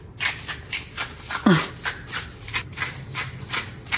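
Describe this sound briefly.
Hand-twisted spice mill grinding.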